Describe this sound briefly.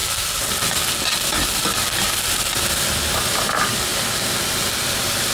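Diced onion sizzling in olive oil in a stainless steel saucepan, a steady hiss broken by a few sharp clicks and taps of a spoon against the pan.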